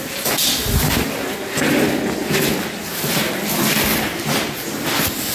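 Footsteps crunching and knocking on stony ground at an irregular pace of about one a second, echoing in a large cave chamber.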